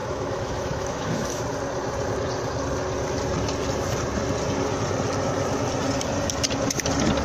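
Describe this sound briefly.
MTZ Belarus 1025.3 tractor's four-cylinder diesel engine running steadily under load while pulling a four-furrow plough through the soil.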